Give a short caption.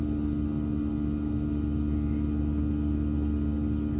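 Cabin noise of a Boeing 737-700 in the climb after takeoff: its CFM56-7B turbofan engines and the airflow make a steady, loud drone with a deep rumble and a constant hum.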